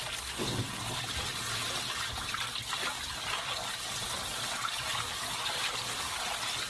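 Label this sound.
water tap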